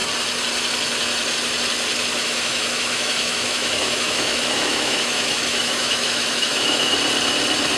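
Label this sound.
lathe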